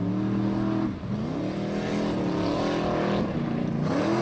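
Formula Offroad race buggy's engine revving hard under throttle, its pitch climbing and dropping about three times as the driver lifts and gets back on the power, with a sharp dip about a second in.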